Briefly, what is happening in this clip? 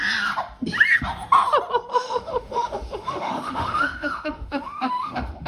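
People laughing in repeated bursts, with high rising and falling vocal sounds between them.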